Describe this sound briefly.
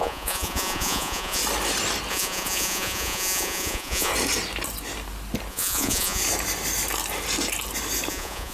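Close-miked chewing and biting of a fried chicken burger, full of irregular clicks of mouth and food sounds.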